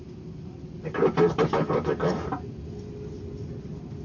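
Steady airliner cabin hum. About a second in, a loud burst of a person's voice in rapid, even pulses lasts about a second and a half.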